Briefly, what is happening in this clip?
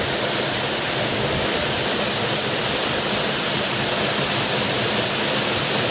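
Tall waterfall dropping down a cliff face: a steady, even rush of falling water.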